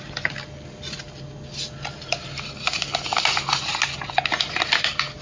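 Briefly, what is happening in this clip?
Instant pudding mix poured from a paper pouch into a bowl of milk: faint rustling of the paper pouch and a soft, irregular patter of powder.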